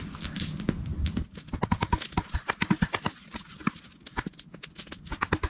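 A knife blade being worked down into a short stick of wood to split it: a run of quick, irregular clicks and small cracks, densest in the middle, with a few more near the end.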